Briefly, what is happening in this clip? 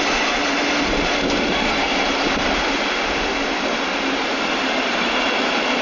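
DB class 143 electric locomotive and double-deck coaches rolling into the station.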